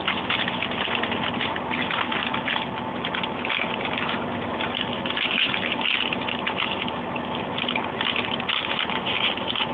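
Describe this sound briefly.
Newspaper being folded and creased by hand on a table: irregular crackles, rustles and soft taps as the folds are pressed flat, over a faint steady hum.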